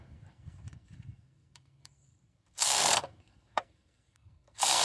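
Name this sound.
power tool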